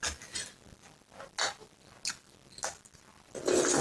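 Close-up eating sounds: soft, scattered chewing clicks, then a louder, longer mouth noise near the end as a spoonful is taken.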